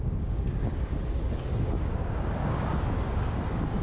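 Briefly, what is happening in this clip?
Wind rumbling over a GoPro Hero 8's microphone on a moving e-bike: a steady, heavy low rumble with hiss that swells a few times.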